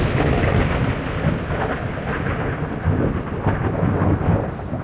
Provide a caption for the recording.
200817 Thunder, pretty close crack 4pm
Mostly dry, pretty close isolated thunder clap. Stereo EM172s.
crack, thunder, dry